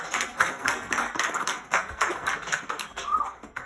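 Applause from a small group of listeners: dense, irregular hand claps that thin out and grow quieter near the end.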